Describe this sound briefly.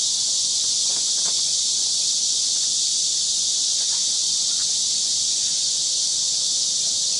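A steady, high-pitched insect chorus drones throughout.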